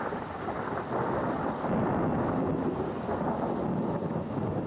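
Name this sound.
thunder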